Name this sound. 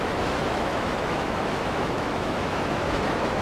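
wind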